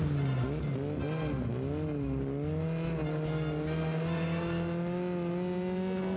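Midget race car's 2-litre Ford Focus four-cylinder engine at high revs, heard from on board. The note dips and wavers as the throttle is worked, then holds steady and climbs slightly toward the end.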